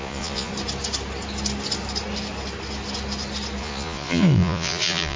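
A brush scrubbing lightly on the motorcycle: quick, soft scratching strokes over a steady low hum. About four seconds in there is a short, loud squeak that falls in pitch.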